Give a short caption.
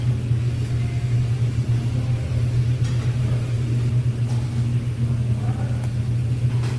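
Steady low machine hum under pork belly and octopus sizzling on a tabletop Korean barbecue grill, with a few sharp clicks of steel tongs against the grill.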